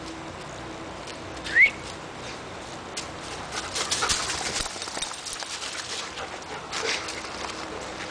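Footsteps crunching and crackling through dry leaves and twigs on a woodland dirt trail, coming in uneven clusters. About one and a half seconds in, a single short rising chirp or whistle stands out as the loudest sound.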